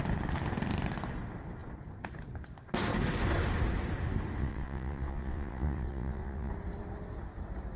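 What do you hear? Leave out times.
Fireworks display: scattered sharp cracks.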